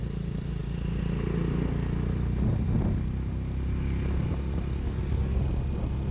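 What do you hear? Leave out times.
Motorcycle engine running steadily while riding along a road, heard from on the bike, with a low rumble of wind and road noise.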